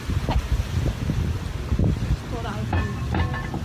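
A few light knocks and clatters of objects being handled, scattered through the moment, with the two loudest close together near the end, over a low rumble.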